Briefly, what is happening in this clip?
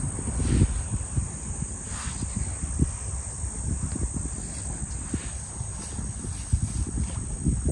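Insects chirring with a steady high-pitched tone.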